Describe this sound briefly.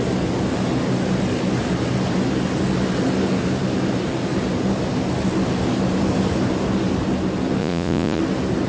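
C-130 Hercules turboprop engines and propellers running, a steady droning hum.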